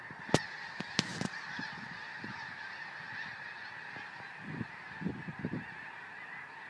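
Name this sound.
geese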